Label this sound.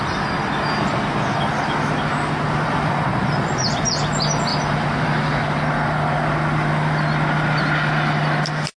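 outdoor ambience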